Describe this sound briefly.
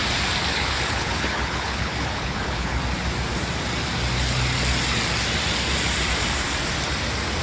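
Steady low rumble and hiss as a SEPTA Regional Rail electric commuter train approaches far down the line.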